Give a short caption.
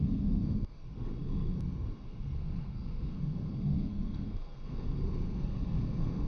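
Steady low rumble of wind buffeting the microphone.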